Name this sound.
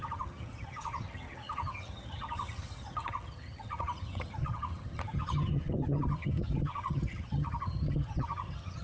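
bird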